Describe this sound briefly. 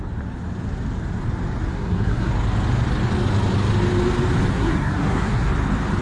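Road traffic on a city street: cars and a bus driving past.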